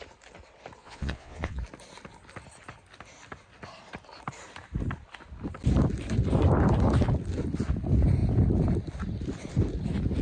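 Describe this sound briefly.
A runner's footfalls in Hoka running shoes, a steady rhythm of steps while running uphill, picked up by a handheld phone.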